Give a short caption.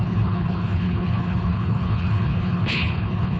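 Automatic tunnel car wash heard from inside the car: a steady rush of water spray and machinery over a steady low hum.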